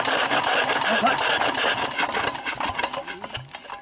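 Petter diesel engine turning over on the hand crank without firing: a fast, even rasping chuff on every stroke that slows and fades out near the end. It will not catch because of rainwater in its cylinder head.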